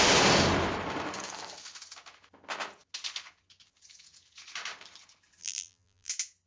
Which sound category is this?
Sound effects > Objects / House appliances